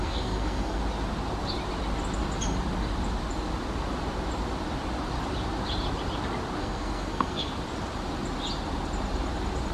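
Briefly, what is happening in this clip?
Wild songbirds calling in a forest canopy.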